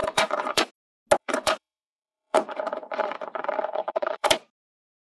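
Small magnetic balls clicking and clattering together as they snap into place: sharp single clicks and short rattling runs with a slight metallic ring, stopping about a second before the end.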